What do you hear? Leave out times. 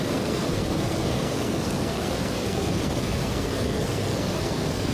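Steady hiss of heavy rain, with no engine note standing out.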